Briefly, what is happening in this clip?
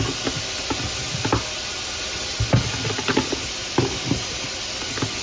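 Knocks and clatter of a glass electric kettle and its power cord being handled, set down on a countertop and plugged into a wall outlet.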